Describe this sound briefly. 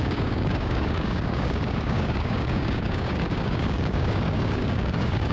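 Heavy wind rushing over the microphone of a camera mounted on a 2019 Yamaha R6 at track speed.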